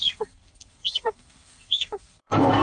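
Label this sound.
lion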